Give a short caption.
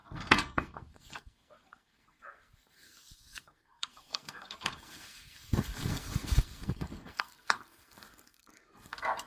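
Handling noises at a wooden rabbit hutch: irregular knocks, rattles and rustling as the hutch is opened and food is put in.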